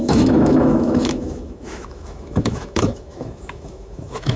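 A galvanized sheet-metal beehive roof clunks, then rattles and scrapes with a slight metallic ring for about a second as it is put down. A few lighter knocks follow as the hive's flat cover board is handled.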